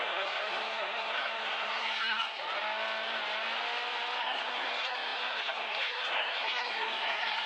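Suzuki Swift rally car's 1.3-litre four-cylinder engine running hard at high revs, heard from inside the cabin. The revs dip briefly about two and a half seconds in and again about five and a half seconds in, then pick up again.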